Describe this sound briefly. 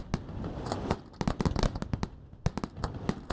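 Aerial fireworks display: many shell bursts bang in quick succession with crackling.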